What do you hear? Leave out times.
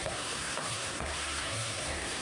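Vegetables with tomato paste and spices sizzling in a pot as they are stirred, with a few light clicks of the utensil against the pot.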